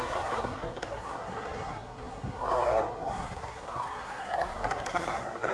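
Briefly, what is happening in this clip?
Skateboard wheels rolling on a concrete pool, a continuous rolling roar that swells and fades as the rider carves up and down the walls, with a few sharp clacks.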